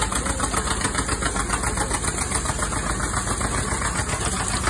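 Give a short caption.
Russell steam traction engine driving a threshing machine by a flat belt, threshing grain bundles: a steady mechanical clatter and rumble with a fast, even rhythm.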